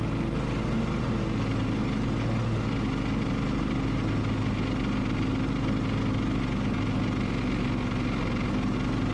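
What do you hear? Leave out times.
Cub Cadet Enduro XT1 ST54 riding lawn mower running steadily while mowing tall, thick grass and weeds, its engine note wavering slightly with the load.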